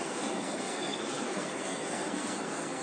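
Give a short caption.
Whiteboard duster rubbing back and forth across a whiteboard, wiping off marker writing in steady, quickly repeated strokes.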